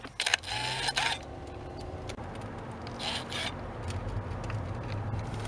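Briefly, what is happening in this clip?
Steady low rumble of a car driving, heard from inside the cabin.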